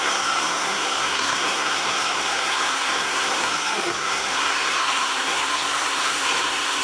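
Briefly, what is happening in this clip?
Makita chainsaw cutting steadily through a green cherry log, slicing off a slab.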